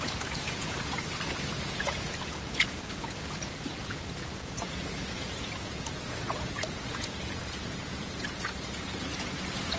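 Water trickling and dripping, with scattered light splashes, around a wooden canoe as a bamboo pole drags a bait fish along the river surface. One sharp tick stands out about two and a half seconds in.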